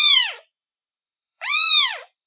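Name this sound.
kitten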